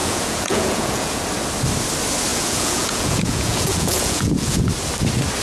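Footsteps on paving over a steady outdoor hiss of wind, with a sharp click about half a second in and a cluster of low thumps in the second half.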